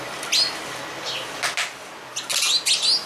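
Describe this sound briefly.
House sparrows chirping: short, separate chirps at irregular intervals.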